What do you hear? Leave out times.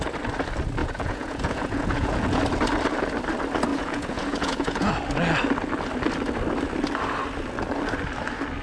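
Mountain bike riding over a rough, rocky dirt trail, heard from a camera on the bike or rider: tyres crunching over stones and the bike rattling in many sharp clicks and knocks, over a continuous rushing noise and a steady low hum.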